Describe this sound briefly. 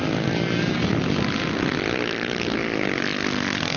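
Several enduro dirt-bike engines running hard as riders race past on a dirt track, their pitch rising and falling as they rev, shift and pass.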